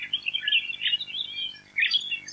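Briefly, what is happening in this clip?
Small birds chirping and twittering in a steady, busy flurry of short quick calls.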